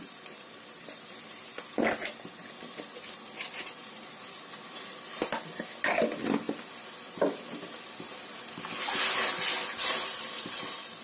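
Onions, chillies and curry leaves simmering in water in a metal kadai, with a faint steady sizzle and a few sharp clicks. Near the end a wooden spatula stirs the mixture, a louder wet scraping and sloshing.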